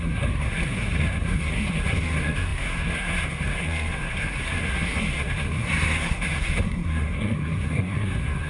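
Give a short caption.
1951 Packard driving at road speed: a steady rumble of its straight-eight engine and road noise, with wind buffeting the microphone.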